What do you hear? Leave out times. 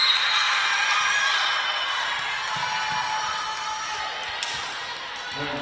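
Volleyball play on a hardwood court in a large, nearly empty gym: players shouting and calling to each other, sneakers squeaking and the ball being struck.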